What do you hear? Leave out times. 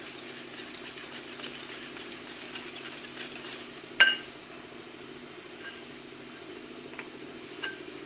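Wire whisk clinking against a glass bowl while mixing besan batter.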